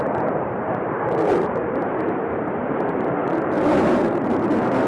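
Twin jet engines of a Sukhoi Su-35 fighter in a display: a loud, steady rushing noise with a few sharp crackles in the first second and a half, growing louder and brighter about four seconds in.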